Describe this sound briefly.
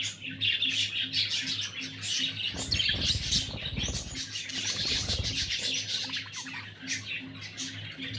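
A group of budgerigars chattering and warbling without pause, a dense mix of quick chirps and squawks.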